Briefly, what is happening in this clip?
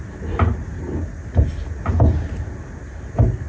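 Spoon stirring thick oats porridge in a non-stick saucepan, with about five soft knocks of the spoon against the pot between quiet scraping sounds.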